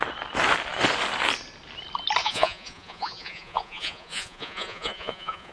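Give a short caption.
Footsteps crunching on gravel and water splashing as a camp cup is tipped out into a shallow creek, with a few short bird calls in the background.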